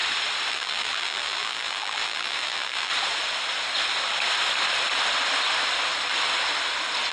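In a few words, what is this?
river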